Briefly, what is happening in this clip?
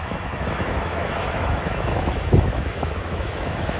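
Airbus A220's Pratt & Whitney PW1500G geared turbofan engines on landing approach.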